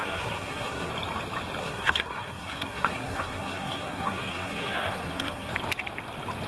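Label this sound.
water splashing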